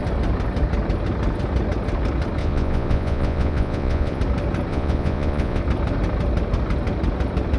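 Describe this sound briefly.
An engine idling steadily with an even, rapid chugging that does not change.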